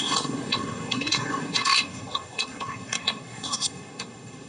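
Small metal engine parts clinking and tapping as they are handled and fitted onto a bare engine crankcase: a quick run of light, ringing clinks, densest in the first two seconds and sparser after. A low steady hum underneath stops about two seconds in.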